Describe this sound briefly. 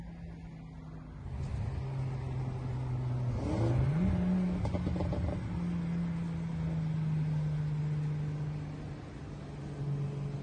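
Race car engine running hard on a circuit.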